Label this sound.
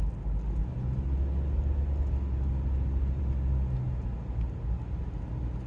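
car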